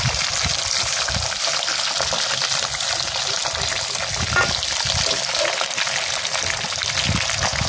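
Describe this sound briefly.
Food sizzling steadily in hot oil in a cooking pan.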